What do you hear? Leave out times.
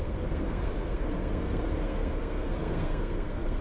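Double-decker bus running, heard from the upper deck: a steady low rumble of engine and road noise.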